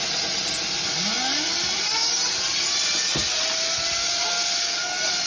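Bouncy-house blower forcing air out through a dryer vent line: a steady rush of air, with a tone that slides upward about half a second in and higher tones that hold steady through the second half.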